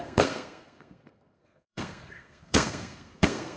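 Aerial firework shells bursting overhead: about five sharp bangs, each fading away. The loudest come just under half a second in and twice more around two and a half to three and a half seconds in, with a brief break of near silence just before one and a half seconds in.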